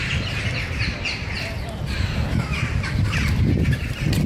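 Repeated short, harsh bird calls and chirps from birds at a carcass. A louder low rustle comes about four seconds in.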